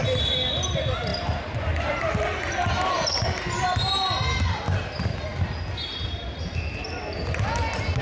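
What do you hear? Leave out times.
A basketball dribbled on a hardwood gym floor, its bounces echoing in a large hall, under a constant mix of players', coaches' and spectators' voices shouting and calling.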